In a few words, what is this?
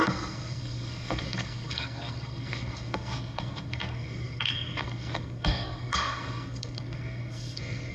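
pouring drink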